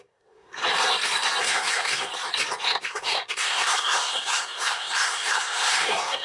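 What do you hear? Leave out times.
Homemade power hacksaw driven by a washing machine motor, running with a dense, fast metallic rattle and clatter.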